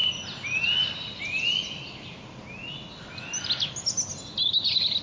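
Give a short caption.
European robin singing.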